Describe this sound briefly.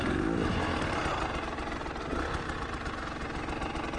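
KTM EXC 300 two-stroke enduro motorcycle being ridden, its engine revving up and down.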